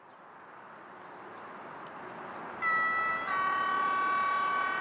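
Electric locomotive horn sounding a long attention blast (the Rp1 warning signal) from a train approaching on the substitute signal. It starts about three seconds in and shifts to a different chord half a second later. Before it comes the steadily rising noise of the approaching train.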